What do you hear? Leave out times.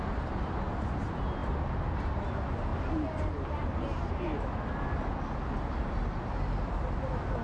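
Loud, steady road traffic noise from a busy multi-lane road, with a deep rumble, and faint snatches of passers-by's voices.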